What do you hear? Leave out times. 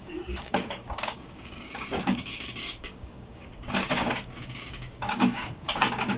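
HP Smart Tank 515 inkjet printer working through a print job: irregular bursts of clicking and clattering from its mechanism.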